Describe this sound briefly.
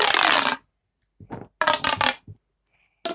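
Plastic pop tube fidget toy being stretched and squashed, making bursts of ribbed zipping clicks with a whistling tone in them.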